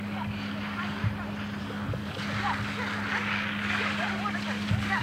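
Skis hissing and scraping on hard-packed snow as a skier and guide carve giant slalom turns, the hiss growing toward the end. A steady low hum runs underneath until about four and a half seconds in.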